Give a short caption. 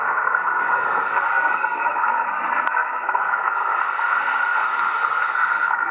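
Scuba regulator exhalations underwater.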